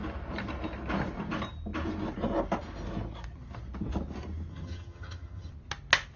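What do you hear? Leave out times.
A sharp knock from a mallet tapping a wooden board.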